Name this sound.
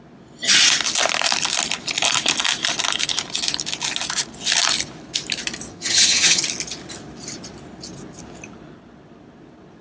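card pack wrapper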